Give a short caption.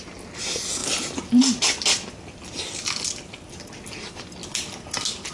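Close eating sounds of people picking and sucking at cooked crab shells by hand.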